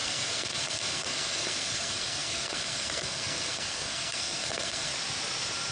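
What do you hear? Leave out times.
Hand-drill spindle spun by hand in the socket of a wooden hearth board, grinding down a hump in the socket: a faint steady scrubbing with scattered small sharp clicks.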